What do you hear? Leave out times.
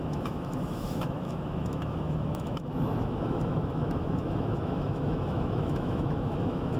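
Road noise inside a moving vehicle's cabin: steady engine and tyre noise with a low hum.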